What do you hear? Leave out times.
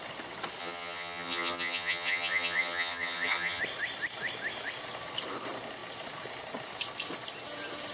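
Wild birds calling over a steady high insect whine.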